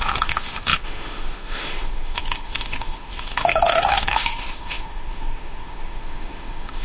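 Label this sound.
coconut milk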